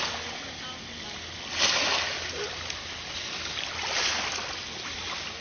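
Wind rushing over the microphone on open water, with waves lapping, and two louder gusts about one and a half and three and a half seconds in; the sound fades out at the very end.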